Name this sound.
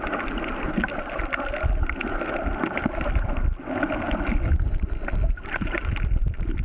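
water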